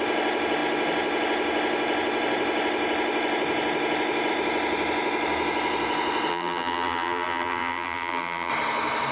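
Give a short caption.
Steady diesel-truck engine sound from a radio-controlled MAN truck, running evenly with no revving.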